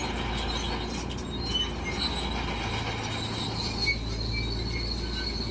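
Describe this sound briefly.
Heavy diesel earthmoving machinery working, its engine running under steady high-pitched metallic squealing and clanking.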